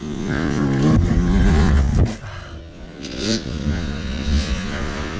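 Dirt bike engine revving, its pitch climbing for about two seconds, then settling into a steadier engine note with a few knocks.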